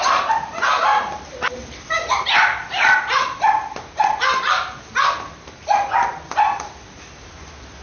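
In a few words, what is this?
puppy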